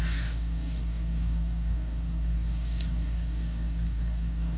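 Steady low background hum, with one faint click of the knife's metal parts being handled about three seconds in.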